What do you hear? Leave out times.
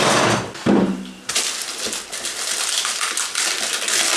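Black plastic parcel wrapping being torn and pulled off by hand.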